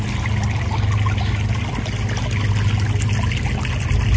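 Water trickling steadily in an above-ground pool, with a low steady hum underneath.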